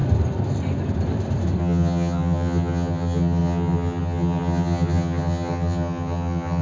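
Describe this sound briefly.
Volvo B9TL double-decker bus under way, heard from inside the passenger cabin.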